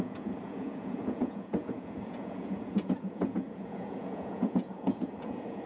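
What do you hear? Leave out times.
KiHa 47 diesel railcar under way, heard from the gangway between cars: the diesel engine runs steadily under the rolling noise, and the wheels click over rail joints many times at short, uneven intervals.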